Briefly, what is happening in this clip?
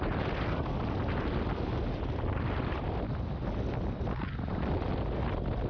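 Steady wind buffeting the microphone of a camera on a motorcycle moving at road speed, with the rush of the ride underneath.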